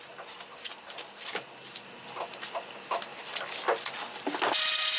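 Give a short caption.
Hand saws cutting through a wooden log with steady back-and-forth strokes.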